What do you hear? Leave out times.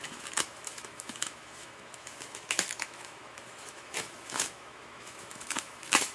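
Plastic shrink-wrap crinkling and crackling as it is pulled off a DVD box set by hand, in irregular sharp crackles and clicks.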